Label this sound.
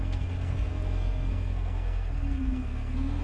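forklift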